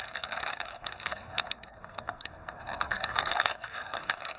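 Thin clear plastic bag crinkling and crackling as hands work resin model wheels around inside it, easing a little about two seconds in before picking up again.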